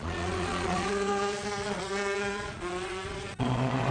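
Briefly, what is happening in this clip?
Racing go-kart engines running at high revs as the karts go round the track, the engine note climbing as they accelerate.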